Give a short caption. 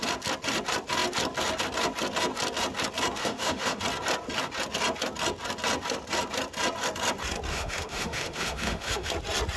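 Hand saw cutting bamboo in fast, even back-and-forth strokes.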